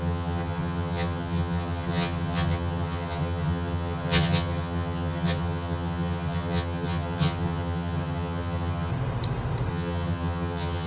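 Small plastic LEGO bricks clicking and clattering as pieces are picked from a loose pile and pressed onto a model: a scattering of sharp clicks, the loudest about four and a half seconds in, over a steady low hum.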